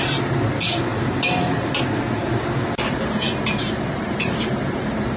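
A spatula scraping and clinking against a wok as fried udon noodles are tossed and lifted: a string of short, irregular scrapes, the loudest about a second in, over a steady low background hum.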